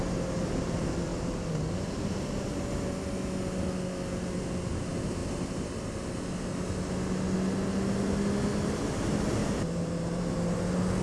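Honda CB650F's inline-four engine running steadily under way, heard from the rider's position over steady wind and road noise. The engine note sags a little in the middle and climbs again toward the end.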